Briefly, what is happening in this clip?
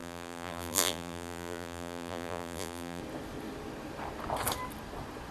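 Close mouth sounds of a person eating instant noodles: slurping and chewing, with a few short wet clicks and smacks.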